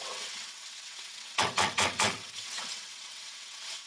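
Fried rice sizzling in a hot skillet as it is stirred and tossed with a metal spatula. About halfway through there is a quick run of several loud, sharp knocks of the spatula against the pan.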